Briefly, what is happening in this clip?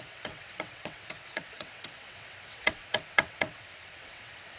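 Knocking on the bamboo poles of a chicken-coop frame, each knock with a short hollow ring.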